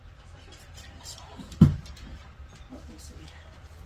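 A single sharp thump against the wooden bed frame about one and a half seconds in, with a few faint knocks and shuffles around it as someone works underneath the frame.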